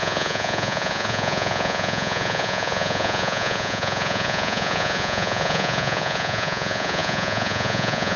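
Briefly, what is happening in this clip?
Fire-service rescue helicopter running on the ground close by with its rotors turning: a loud, steady rotor and engine noise with a constant high turbine whine.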